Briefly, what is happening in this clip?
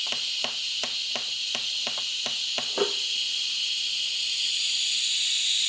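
TIG welding arc from a Unimig Razor 200 AC/DC in pulse mode, fusion-welding stainless steel pipe.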